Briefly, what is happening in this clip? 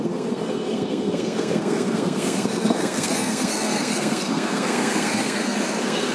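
Steady, even vehicle rumble with no distinct events.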